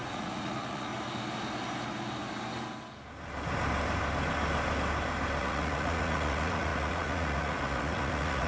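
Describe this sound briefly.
Heavy diesel engines of a tracked tractor and a semi truck idling steadily, with a faint regular pulse in the sound.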